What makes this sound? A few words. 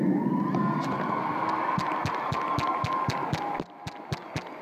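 applause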